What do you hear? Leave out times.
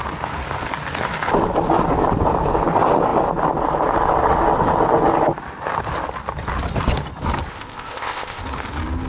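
MagiCycle Cruiser Pro electric fat-tire bike riding over a rough dirt and gravel trail: a steady rushing of the tires on the loose ground, with wind on the handlebar camera's microphone.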